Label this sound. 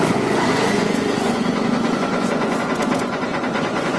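engine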